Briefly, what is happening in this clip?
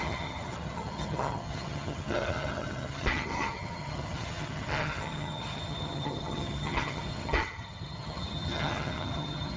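CNC thread-cutting machine for gas cylinders at work: a steady hiss with frequent short, high metallic squeals and scattered knocks.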